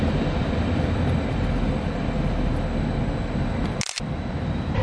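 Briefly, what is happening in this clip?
Passenger trains running through a station: a steady rail rumble.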